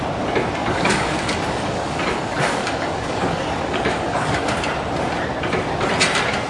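Windmill mechanism recorded close up, clattering and knocking irregularly over a continuous rumbling noise.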